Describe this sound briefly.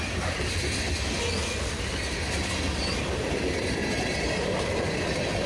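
Freight train's covered hopper cars rolling past close by: a steady, loud rumble of steel wheels on rail with scattered clicks as the cars pass.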